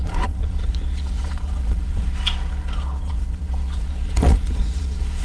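Close-miked eating of a cheese and chicken taquito: faint chewing and mouth clicks over a steady low electrical hum, with one sharp, loud click about four seconds in.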